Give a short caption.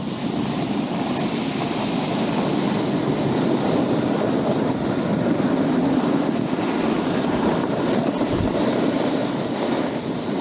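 Snowboard sliding and turning over packed snow, a steady scraping rush that swells and eases, mixed with wind buffeting the camera microphone.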